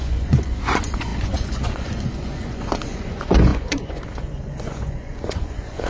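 Mercedes S-Class car door shut with one heavy thud about three and a half seconds in, amid footsteps and a few small knocks.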